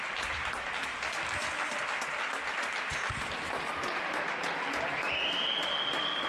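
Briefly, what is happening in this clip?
Many neighbours clapping from the surrounding balconies and windows: a steady, spread-out applause of countless hand claps, with voices calling out here and there.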